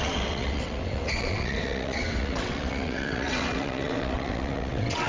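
Busy badminton hall: a steady low rumble and hum, with scattered sharp racket hits on shuttlecocks, the loudest just after five seconds in.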